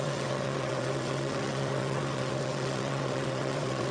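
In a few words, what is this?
outboard motor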